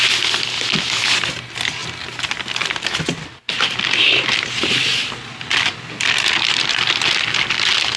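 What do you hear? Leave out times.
Clear plastic packaging bag rustling and crinkling in bursts as it is handled around a boxed carburetor.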